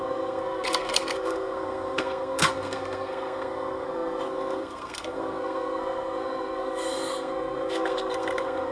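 Light clicks and knocks of plastic HO-scale model freight cars being handled, with one sharper knock a little under two and a half seconds in. Under them runs a steady hum of several pitches, which breaks off briefly about four and a half seconds in.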